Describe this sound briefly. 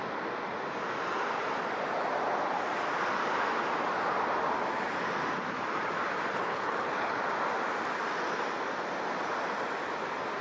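Heavy surf breaking on a sandy beach in strong wind: a steady rushing roar that swells and eases slowly as the waves come in.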